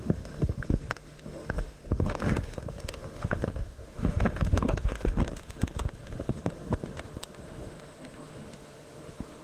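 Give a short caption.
Turbulent water and bubbles heard through an underwater camera: irregular sloshing and rumbling surges with scattered knocks.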